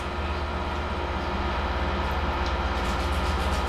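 A steady low mechanical rumble with a fast, even flutter, slowly growing louder.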